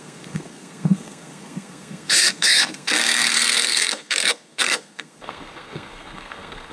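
DeWalt 20V cordless drill running into a wooden board in trigger bursts: two short bursts about two seconds in, a steady run of about a second, then two more short bursts.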